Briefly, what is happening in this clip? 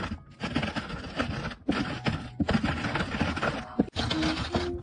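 Dry scraping and rubbing from objects being handled, in irregular stretches broken by brief gaps.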